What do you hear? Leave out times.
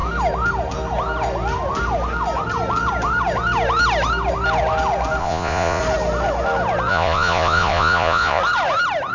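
Police motorcycle sirens sounding together.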